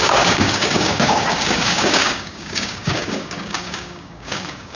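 A small dog's claws scrabbling and tapping against a door as it jumps up at the handle: a quick, irregular run of scratches and knocks that thins out and fades after about three seconds.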